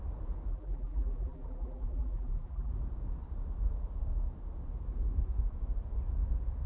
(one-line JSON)
{"title": "Old Sarum, Salisbury, UK - 037 Old Sarum ambience", "date": "2017-02-06 13:15:00", "latitude": "51.09", "longitude": "-1.81", "altitude": "92", "timezone": "GMT+1"}